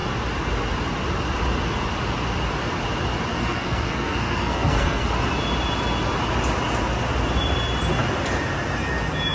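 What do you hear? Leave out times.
Honolulu Skyline metro train running, heard from inside the passenger car.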